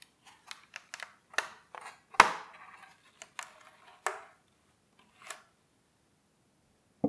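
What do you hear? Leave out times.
Wooden chess set being handled.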